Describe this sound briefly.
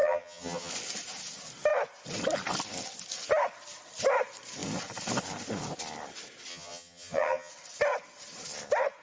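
Hunting dog barking at a badger it has found in the bushes, holding it at bay.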